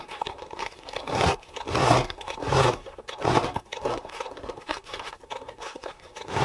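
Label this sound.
sewing machine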